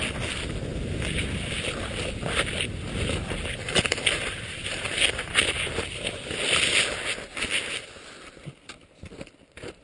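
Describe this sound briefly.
Cross-country skis hissing and scraping over snow on a downhill run, with wind rushing across the microphone.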